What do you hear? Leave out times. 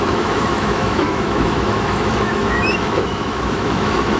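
Small diesel shunting locomotive running steadily as it travels along the track, its engine noise mixed with the rumble of wheels on the rails.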